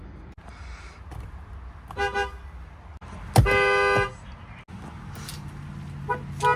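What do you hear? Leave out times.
Horns of many different cars sounded one after another, mostly short toots in twos and threes.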